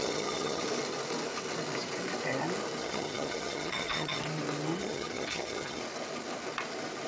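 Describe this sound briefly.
Steady rushing noise from a steel pot of candil cooking in palm-sugar syrup on the stove. A ladle clinks against the pot several times.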